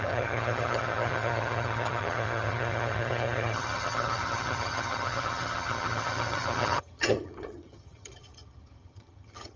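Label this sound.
lathe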